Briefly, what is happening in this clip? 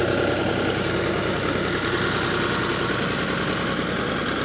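Al-Ghazi diesel tractor engine running steadily as the tractor pushes loose soil with its front dozer blade. The engine sound fades a little as the tractor moves off.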